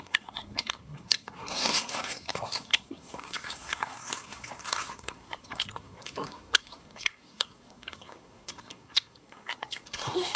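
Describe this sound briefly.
Close-miked eating: wet chewing and lip smacking with many small mouth clicks, as mouthfuls of a soft, stretchy baked dessert are bitten and chewed.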